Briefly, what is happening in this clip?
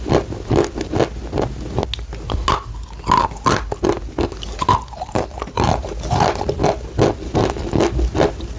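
Dry chunks of white chalk being bitten and chewed.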